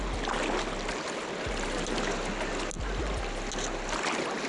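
Fast-flowing river water rushing steadily past, with a couple of sharp clicks, one about three seconds in and one near the end.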